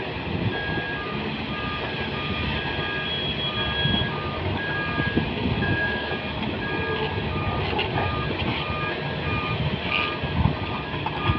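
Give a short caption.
Two heavy-vehicle reversing alarms beeping at once over the running engines of excavators and tipper trucks.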